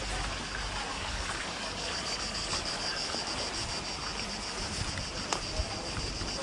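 Wind buffeting the microphone as a low rumble, over a steady high hiss, with a few footstep taps on concrete near the end.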